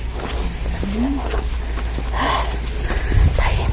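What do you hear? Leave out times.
Footsteps walking on a paved lane, with low wind and handling rumble on a handheld phone microphone.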